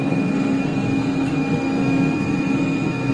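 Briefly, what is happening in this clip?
Airbus A319 cabin noise during the climb after takeoff: the jet engines and rushing air make a steady, even noise, with a constant low hum and a thin high whine over it.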